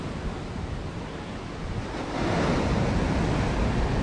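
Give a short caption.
Ocean surf breaking on the shore, with wind buffeting the microphone.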